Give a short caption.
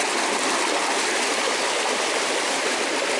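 Running water of a stream rushing steadily, a constant dense hiss that swells and eases slightly.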